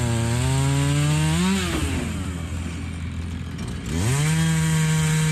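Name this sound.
chainsaw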